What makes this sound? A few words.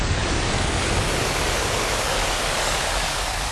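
hiss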